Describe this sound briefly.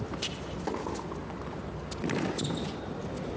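Tennis rally.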